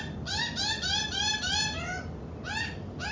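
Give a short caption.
Juvenile Australian magpie begging.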